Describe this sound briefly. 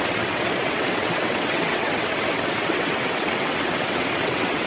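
Water rushing steadily in a stream or small waterfall, a constant even rush.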